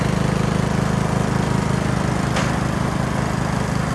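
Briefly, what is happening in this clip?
Simplicity Coronet rear-engine riding mower's engine running steadily while mowing, slowly fading as the mower drives away.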